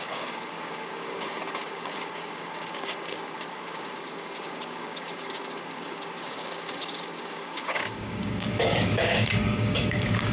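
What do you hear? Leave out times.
Felt-tip marker strokes scratching faintly across the paper of a legal pad as block letters are drawn.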